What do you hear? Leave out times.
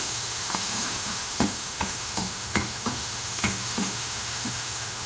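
Chopped onion, garlic, green chillies and tomato sizzling in ghee in a kadhai during a tadka, stirred with a steel ladle that knocks and scrapes against the pan about a dozen times at an uneven pace.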